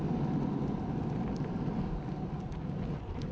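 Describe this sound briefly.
Longboard wheels rolling steadily over park pavement, a continuous rumble with a faint hum and scattered clicks from joints in the path, with some wind on the microphone.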